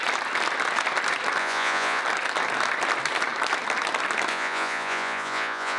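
Audience applauding: many hands clapping at once in a dense, steady patter that fades out near the end.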